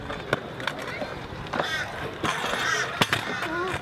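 Kick scooter wheels rolling on skatepark concrete, with several sharp clacks of scooter decks and wheels landing or tapping the ground.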